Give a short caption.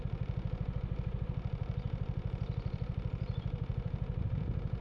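Motor scooter engine idling steadily close by, with faint bird chirps here and there.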